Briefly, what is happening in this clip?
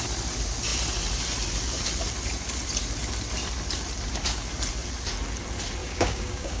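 Chicken pieces in thick gochujang sauce bubbling and sizzling in a pan, with many small pops and crackles.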